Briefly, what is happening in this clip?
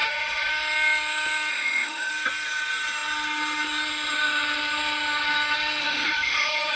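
Handheld electric power saw cutting a wooden board, a steady high-pitched buzz.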